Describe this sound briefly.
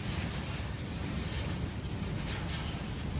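Freight train's tank and covered hopper cars rolling past at close range: a steady rumble of steel wheels on rail.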